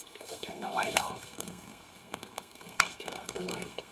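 Soft, whispered voice sounds and small handling noises, with one sharp, loud click about three seconds in.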